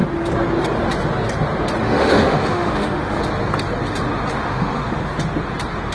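A knife chopping rapidly through oranges in a crate, about three sharp chops a second, over a loud, steady, machine-like noise.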